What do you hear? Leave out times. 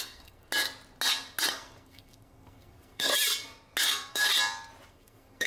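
Metal spatula scraping stir-fried noodles out of a wok: about eight short, irregular metal-on-metal scrapes, some with a brief ring.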